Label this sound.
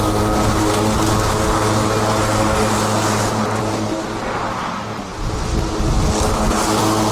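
lawn mower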